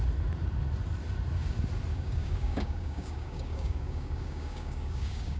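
Low, steady rumble of a BMW X5 being driven over a rough dirt track, heard from inside the cabin: tyre and drivetrain noise, with a brief sharp click about two and a half seconds in.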